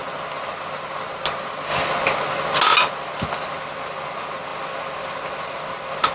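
Handling noise of a plastic case fan and its cable against a metal-finned graphics-card heatsink: a few light clicks, with a short cluster of louder knocks about two and a half seconds in.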